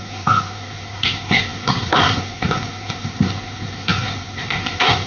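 A metal fork clinking and scraping in a glass canning jar while prying out pieces of chicken stew set in jelly: about a dozen short, sharp clicks at uneven intervals.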